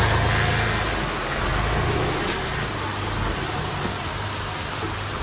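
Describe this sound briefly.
Tata sedan's engine running as the car pulls out and drives off along a dirt track, with insects chirping in short, evenly repeating groups of high pips.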